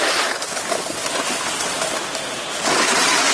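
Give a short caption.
Snowboard sliding on firm groomed snow.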